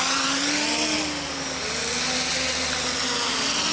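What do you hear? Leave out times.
A small electric quadcopter's motors and propellers buzz in flight, the pitch rising and falling with throttle.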